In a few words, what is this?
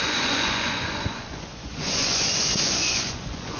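breathing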